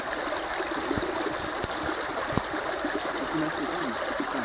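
Water of a small stream running steadily, an even rushing.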